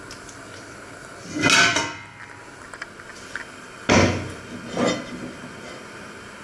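Metal clanks from handling a pot on an oven's wire rack. There is a loud clank about one and a half seconds in, another about three and a half seconds in and a lighter one a second after that, each ringing out briefly.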